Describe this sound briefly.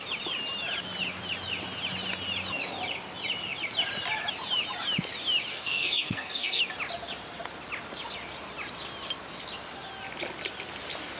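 Farmyard birds.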